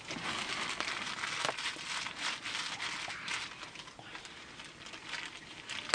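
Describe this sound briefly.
Hands crumpling and rubbing a piece of dry, crinkly material in a continuous rustle.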